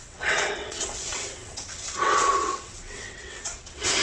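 A man's heavy breathing while holding an exercise under exertion: three separate breaths, each a rush of air, the middle one with a faint whistling tone.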